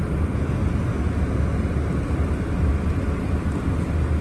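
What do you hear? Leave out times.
Steady low rumble of engine and road noise heard from inside a moving coach.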